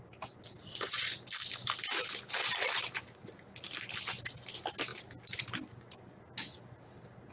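Wrapper of a 2017-18 Upper Deck Trilogy hockey card pack being torn open and crinkled in the hands: irregular bursts of crackling, heaviest in the first half and thinning to a few scattered crackles near the end.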